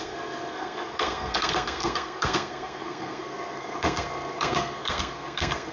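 Keystrokes on a computer keyboard: a part number being entered into a form field, heard as two quick runs of key clicks with a few single clicks around them.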